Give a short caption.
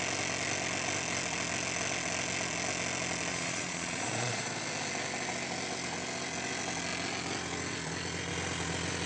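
Toyan single-cylinder four-stroke model engine running steadily on a coil-on-plug spark ignition.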